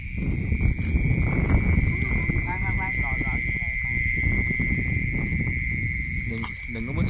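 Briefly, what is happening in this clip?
A steady, high-pitched night chorus of frogs and insects. Under it runs a heavy low rumble of the microphone being handled and carried while wading.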